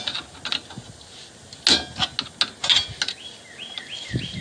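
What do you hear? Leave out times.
A screwdriver and a steel brake return spring clicking and scraping against the drum-brake shoes and hardware as the spring is levered into its hole: scattered sharp metallic clicks.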